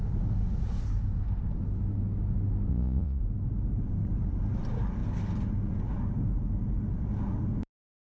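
A moving vehicle heard from inside its cabin: a loud, steady low rumble of engine and road noise that cuts off suddenly near the end.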